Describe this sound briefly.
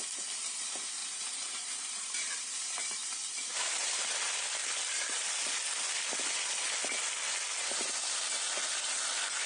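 Potato and brinjal pieces sizzling as they fry in an iron kadai, with a metal spatula scraping and clicking against the pan as they are stirred.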